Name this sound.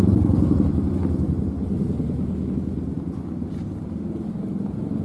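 motorcycle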